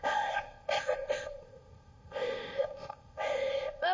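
A boy's stifled giggling: a few short, high giggles, then two longer breathy ones in the second half.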